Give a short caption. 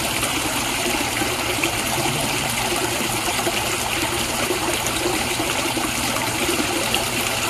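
Water in a koi pond trickling and splashing steadily, without letting up.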